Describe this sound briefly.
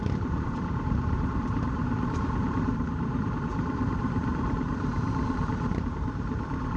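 Motorcycle engines in a slow-moving group ride: the camera bike's engine running steadily at low speed, with other motorcycles around it revving up and down a few times.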